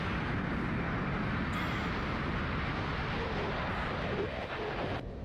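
Wind rushing hard over a skydiver's camera microphone during tandem freefall, a steady rush that drops away suddenly near the end.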